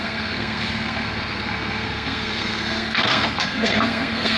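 JCB backhoe loader's diesel engine running steadily as it works its bucket in soil, with a sudden loud clatter and a few smaller knocks about three seconds in.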